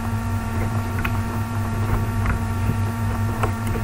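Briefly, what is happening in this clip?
Steady electrical hum from the recording setup, with several steady tones above it, and faint, irregular clicks of a computer mouse being used to zoom a map.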